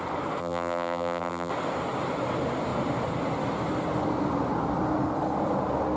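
A four-car JR Shikoku 2700 series diesel multiple-unit express passes close by, with diesel engines and wheels on rails making a steady noise that grows louder. A steady engine note comes in about four seconds in.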